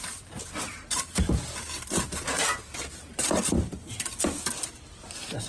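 Steel trowel scraping and clinking against a galvanised metal mixing board as mortar is scooped up, a run of separate sharp scrapes and knocks, loudest a little past the middle.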